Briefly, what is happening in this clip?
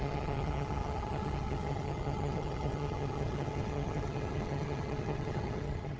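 EMD GL18B diesel locomotive idling at close range.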